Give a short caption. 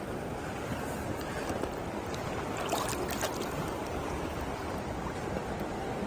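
Steady rush of river water at close range.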